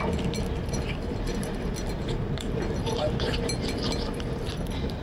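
Kitten eating dry kibble: faint, irregular crunching and small clicks and clinks as the pieces knock against a ceramic dish.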